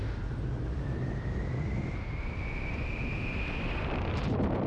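Wind rushing over a skydiver's helmet camera microphone during the descent under the parachute, with a thin whistle that rises slowly in pitch. Near the end a short burst of louder flapping buffets the microphone.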